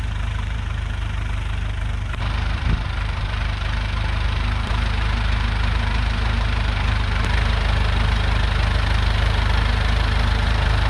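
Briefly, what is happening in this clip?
Farm tractor engine running steadily under load while pulling a row hipper, growing gradually louder.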